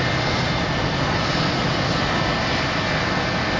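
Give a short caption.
McDonnell Douglas MD-88 jet airliner's rear-mounted Pratt & Whitney JT8D turbofans running at high power as it rolls down the runway: a steady, loud jet noise with a faint whine in it.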